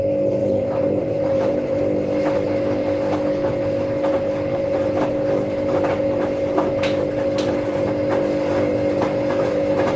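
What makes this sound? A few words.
washing machine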